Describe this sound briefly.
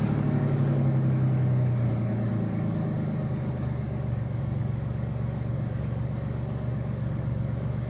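The GM 3800 Series II V6 in a custom Porsche 914 catches as it starts, exhaling through a single Flowmaster muffler.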